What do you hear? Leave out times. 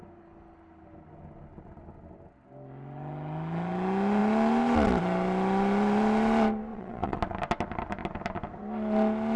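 BMW 340i's B58 3.0-litre turbocharged inline-six with an M Performance exhaust, heard from inside the cabin. It cruises steadily with short throttle blips.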